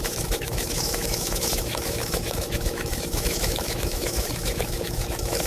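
A light wire whisk mixing flour into a wet batter of pumpkin puree and eggs in a bowl: soft wet stirring with small irregular taps of the tines against the bowl.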